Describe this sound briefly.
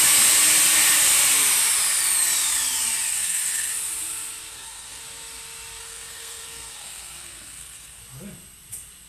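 Handheld angle grinder running at high speed with a high whine, cutting a piece of PVC cornice trim.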